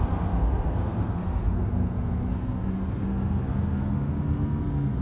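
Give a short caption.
Motor vehicle engines idling close by.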